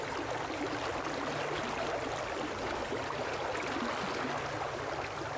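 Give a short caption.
Shallow river riffle: water rushing and splashing over rocks close to the microphone, a steady, fluctuating rush.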